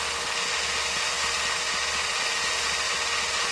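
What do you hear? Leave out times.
Film projector running: a steady mechanical whirr with hiss and a low hum.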